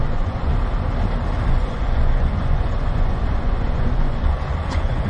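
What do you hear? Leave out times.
Semi-truck diesel engine running with a steady low rumble as the tractor eases the trailer to slide its tandem axles.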